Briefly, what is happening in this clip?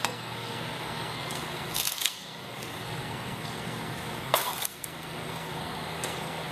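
Metal kitchen tongs clacking against a ceramic plate and a metal sheet pan as chicken pieces are picked up and stacked.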